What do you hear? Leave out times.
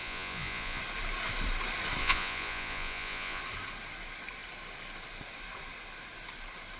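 Fast, flood-swollen whitewater rushing and churning around a kayak, a steady wash of water noise.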